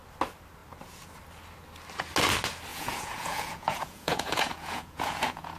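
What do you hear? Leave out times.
A stiff cardboard board book being handled and turned over on a wooden surface.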